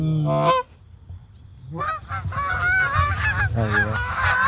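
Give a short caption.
Canada geese honking.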